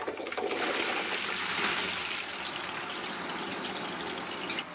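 Chopped raw plantain (nendran) pieces tipped into a large pan of hot oil, the oil sizzling up as they go in and settling into a steady hard frying hiss. A short knock near the end.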